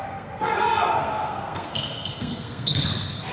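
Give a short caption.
Live gym sound of a basketball game: a ball dribbling on the hardwood floor, short high squeaks, and players calling out on the court.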